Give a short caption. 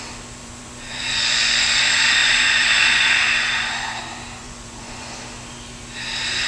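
Slow, deep yoga breaths.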